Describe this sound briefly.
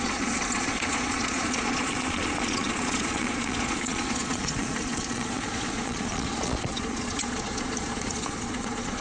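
Eggs frying in a cast-iron pan on a small wood-burning stove: a steady sizzle with occasional sharp clicks and pops.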